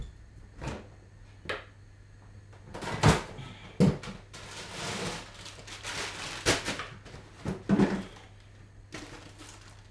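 Rummaging in a freezer: a string of knocks and clunks from the freezer drawers and packets, the loudest about three seconds in, with rustling of frozen food bags in between.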